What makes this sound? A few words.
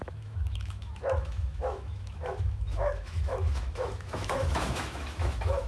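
animal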